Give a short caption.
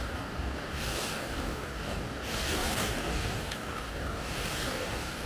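Bamboo leaves rustling in three swells as a tall bamboo culm is tugged and shaken by hand, with a couple of small clicks from the stem, over a steady background hiss.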